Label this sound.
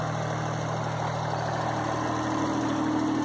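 tractor engine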